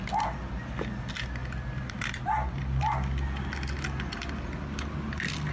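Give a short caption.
Irregular clicks and rattles of a small clear plastic parts box being opened and its small parts handled.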